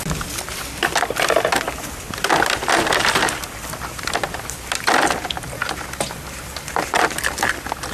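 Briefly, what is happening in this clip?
Raw chicken feet being handled and shifted in a woven bamboo basket, making scattered soft knocks and rustles.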